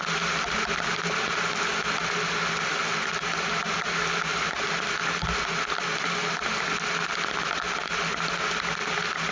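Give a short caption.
Steady rain falling: a dense, even hiss dotted with the tap of individual drops.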